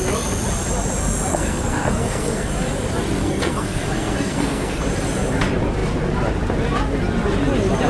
Pl. Georges Clemenceau, Aix-les-Bains, France - Le marché du mercredi
Parcours dans la halle et à l'extérieur du marché très animé actuellement approche de la camionnette du rémouleur. ZoomH4npro à la main gauche.